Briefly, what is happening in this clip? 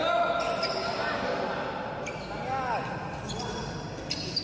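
Badminton players' court shoes squeaking in short chirps on the hall floor, mixed with sharp racket strikes on the shuttlecock, ringing a little in a large hall. Voices are heard in the background.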